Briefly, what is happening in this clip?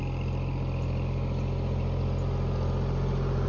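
Kubota tractor's diesel engine running steadily.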